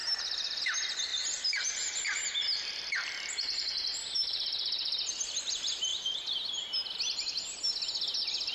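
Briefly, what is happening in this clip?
A chorus of small songbirds chirping and singing, with many short high calls overlapping.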